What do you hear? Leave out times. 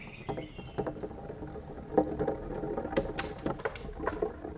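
Colourful balls rolling along a wooden marble-run track, a low wooden rumble broken by sharp clicks and knocks as each ball crosses the joint between two track sections.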